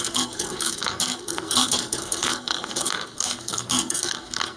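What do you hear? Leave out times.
Steel balls of a wooden marble machine rolling along and dropping onto brass-rod tracks: a constant, irregular stream of metallic clicks and clinks.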